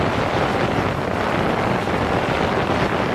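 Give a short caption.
DJI Phantom 3 4K quadcopter's propellers running, heard from a camera slung directly beneath them: a steady, dense rush of rotor noise and downwash buffeting the microphone.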